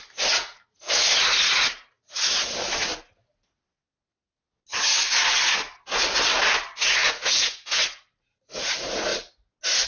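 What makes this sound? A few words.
compressed air can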